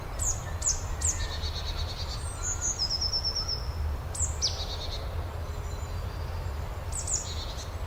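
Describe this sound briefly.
Birds chirping faintly.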